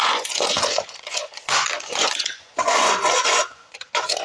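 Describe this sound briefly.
Toy cars being crushed and ground underfoot against a concrete floor: crunching and cracking of the car bodies and loose parts, in repeated bursts with short pauses between.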